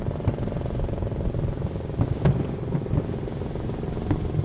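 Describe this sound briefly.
Aerial fireworks shells bursting, a string of bangs at irregular intervals over a continuous low rumble.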